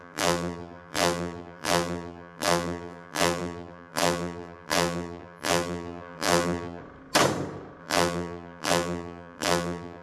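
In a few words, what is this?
rifle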